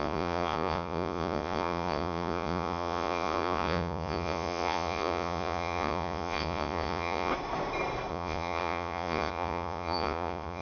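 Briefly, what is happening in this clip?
Caboose of a slow-moving passenger train rolling over yard track: a steady rumble of wheels on rail, broken by irregular clanks and knocks from the trucks and couplers.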